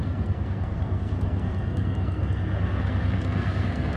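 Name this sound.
machinery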